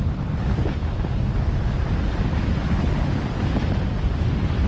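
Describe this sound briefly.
Wind buffeting the camera microphone as a recumbent bike coasts downhill at speed: a loud, steady low rumble, with scattered small knocks throughout.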